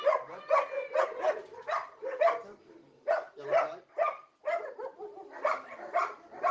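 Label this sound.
dog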